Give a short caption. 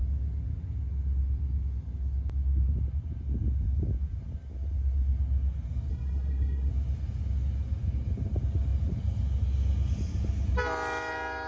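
Low rumble of an approaching diesel freight train.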